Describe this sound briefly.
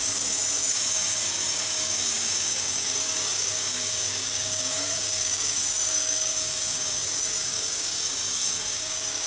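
Vacuum cleaner running steadily with a high-pitched motor whine as it is pushed over the floor.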